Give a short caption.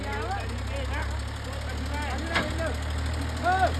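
Farmtrac Champion tractor's diesel engine running steadily under load as it hauls an empty trolley up out of a sand pit.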